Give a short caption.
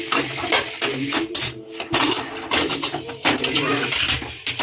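Aluminium pressure cooker lid being twisted loose and pulled out of the pot, giving a string of metal clicks and scrapes against the rim.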